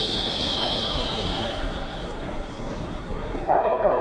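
Stadium public-address announcement ending with 'please be quiet', followed by a hushed open-air stadium ambience: a hiss that fades out about two seconds in over a low steady rumble, then a voice starting again near the end.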